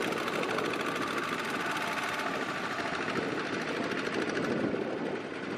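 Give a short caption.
Two-wheel walking tractor's single-cylinder diesel engine running under load, pulling a loaded trailer through deep paddy mud. Its sound changes abruptly a few times.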